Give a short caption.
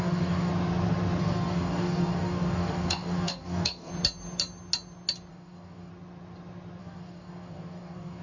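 Hammer blows on a steel punch, driving old rivets out of an M35 2.5-ton truck's axle flange: about five bursts of three to seven quick metallic strikes.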